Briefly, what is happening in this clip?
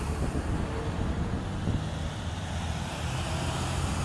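Diesel utility trucks (bucket and boom trucks) passing at close range, with engines running and tyre noise on the road.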